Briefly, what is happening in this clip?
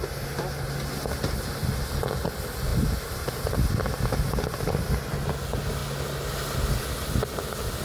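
Molten basaltic lava quenching in a metal bucket of water: a steady hiss of boiling water and steam, with scattered sharp cracks and pops.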